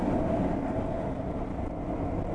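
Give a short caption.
A Fukuoka City Subway Nanakuma Line linear-motor train running at speed through a tunnel, heard from inside the rear cab. The wheels and tunnel make a steady rumble.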